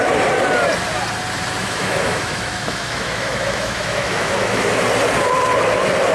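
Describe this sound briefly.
Toyota Land Cruiser Prado and Mitsubishi Pajero engines revving hard under load as their tyres spin on loose dirt and gravel in a tow-strap tug-of-war.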